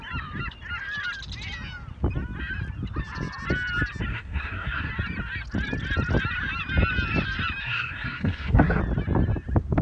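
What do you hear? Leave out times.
A flock of birds calling, many short calls overlapping almost without pause.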